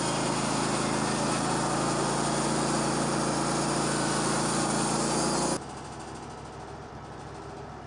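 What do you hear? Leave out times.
Wood-Mizer LT15 WIDE portable band sawmill running steadily, its band blade cutting through a small eastern red cedar log.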